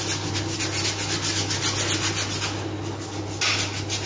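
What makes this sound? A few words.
paintbrush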